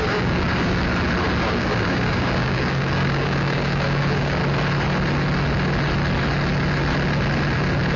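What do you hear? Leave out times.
Loud, steady engine noise from idling fire apparatus, with a steady low hum under a dense, distorted din and indistinct voices.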